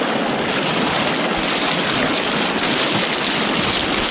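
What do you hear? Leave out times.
Mountain river rushing steadily over stones.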